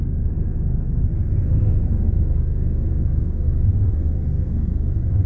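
Steady low rumble of a car driving slowly, heard from inside the cabin.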